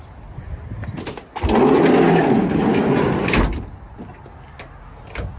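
The sliding side door of a 1968 Volkswagen bay-window Westfalia camper is unlatched and rolled open along its track. About one and a half seconds in, a click starts a rolling rumble that lasts about two seconds and ends in a knock as the door reaches its stop.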